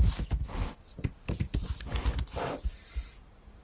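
Computer keyboard typing: a quick, irregular run of key clicks that stops about two and a half seconds in.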